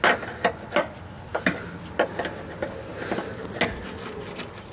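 Irregular sharp metal clicks and taps of a wrench and gloved hands working the threaded air-line fitting loose on top of a semi truck's suspension air bag.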